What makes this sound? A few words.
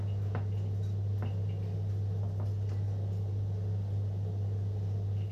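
hum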